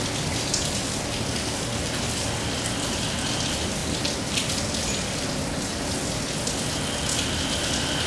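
Steady rain, with scattered drops hitting close by. Near the end, the traction motors of a JR 227 series electric train set off with a rising whine as the train starts to pull away.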